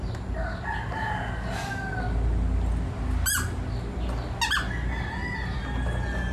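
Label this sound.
squeaky toy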